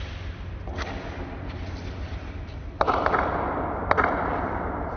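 A cricket ball knocking on the steel floor of an empty ship's cargo hold and striking the bat. A sudden knock about three seconds in rings on through the hold, and sharp cracks follow about a second later, over a steady low hum.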